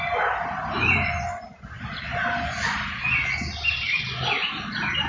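Small songbirds chirping: a string of short, repeated high calls.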